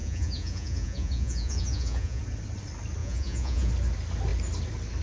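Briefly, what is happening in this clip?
Engine of an open safari vehicle running low and steady as it creeps through the bush.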